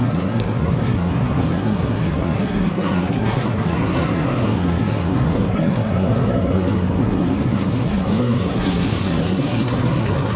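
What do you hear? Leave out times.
Hidromek hydraulic excavator working, heard from the cab: the engine runs steadily under load with a wavering hydraulic whine as the boom and bucket swing and dig.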